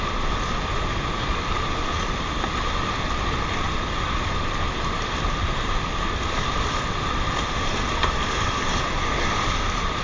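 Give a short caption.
River water rushing and splashing around a paddled inflatable raft, with wind buffeting the microphone.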